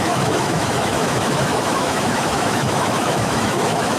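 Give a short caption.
Waterfall pouring: a steady, loud rush of falling water.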